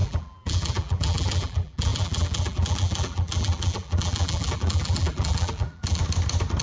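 1971 Royal Sprite portable manual typewriter (Silver Seiko-built) typed on quickly: a rapid run of typebar strikes against its hard platen, several a second, broken by a few short pauses.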